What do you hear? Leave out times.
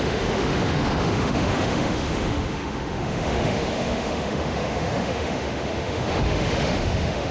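Sea surf breaking and washing up on a beach.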